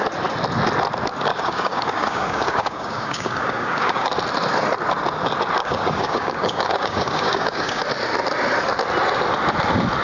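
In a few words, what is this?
bicycle tyres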